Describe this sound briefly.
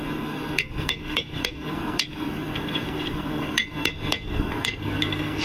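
Hand hammer striking a punch driven into a hot railroad spike on a steel anvil, widening the hole for a bottle opener.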